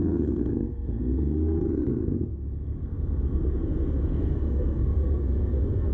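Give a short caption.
Diesel semi-truck engines rumbling as big rigs roll slowly past.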